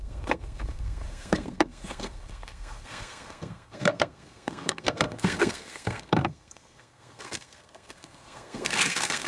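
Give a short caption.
Camp gear being handled in the back of an SUV: repeated knocks, clunks and clicks.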